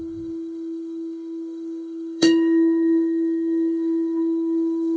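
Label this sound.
bell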